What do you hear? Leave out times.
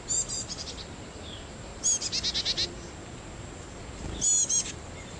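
Backyard songbirds calling around a feeder: a scattered string of short chirps and whistled notes.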